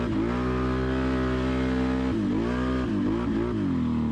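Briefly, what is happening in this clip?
ATV engine running hard through tall wet grass and mud.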